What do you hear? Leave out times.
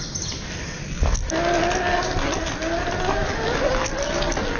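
Specialized S-Works Levo electric mountain bike rolling down a rocky singletrack: rumble and frequent knocks and rattles as the bike runs over rocks, with a wavering tone that rises and falls throughout.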